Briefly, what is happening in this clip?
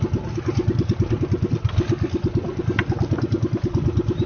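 Small engine of a bamboo-outrigger fishing boat running steadily at low speed, with a fast, even pulsing beat.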